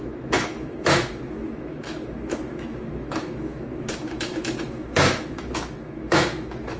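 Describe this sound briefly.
CNY E960 computerized embroidery machine's mechanism clacking at irregular intervals, about seven loud knocks and some fainter ticks, over a steady low hum as it tries to run. The machine is stiff and sticking ("seret"), a fault the owner reported.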